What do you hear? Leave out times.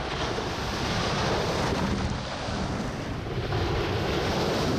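Ocean shore break.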